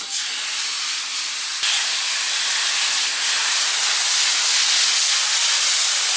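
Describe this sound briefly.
High-pressure car wash wand spraying onto a car with a steady loud hiss.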